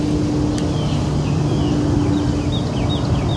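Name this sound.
bird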